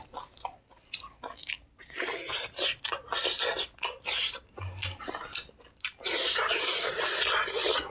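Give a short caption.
Mouth sounds of a person chewing rice and fresh leafy herbs: many small wet clicks.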